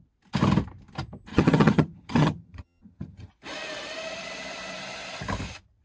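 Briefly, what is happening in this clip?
Cordless drill-driver backing screws out of a wooden battery tray: a few short bursts of the motor.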